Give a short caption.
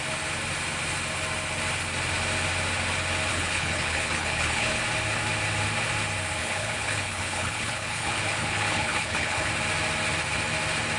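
Band sawmill running steadily, its motor and spinning blade giving a continuous hum with several steady tones, dipping slightly in level a few times.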